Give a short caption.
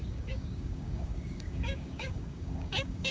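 Cat giving a series of short, chirping meows, about six brief calls.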